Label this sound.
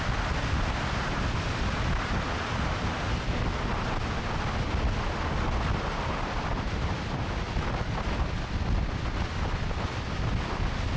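wind noise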